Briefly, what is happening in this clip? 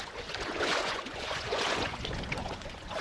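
Wading footsteps through shallow seawater in thigh-high rubber wading boots.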